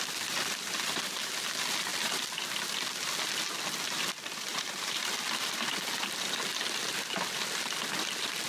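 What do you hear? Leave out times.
Hailstorm: small hail and heavy rain pelting a lawn, dead leaves and a concrete walkway, a dense, steady patter of countless small ticks.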